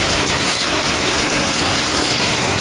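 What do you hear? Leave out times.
Steady rain: a constant hiss dotted with many small drop ticks, with a few louder drops standing out.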